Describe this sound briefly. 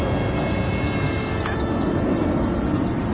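Steady drone of a distant aircraft engine, holding several even tones.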